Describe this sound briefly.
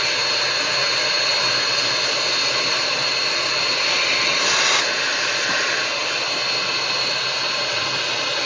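Hot air rework gun of a JCD 8898 soldering station blowing a steady hiss of air with a faint high whine, heating a surface-mount chip to melt its solder.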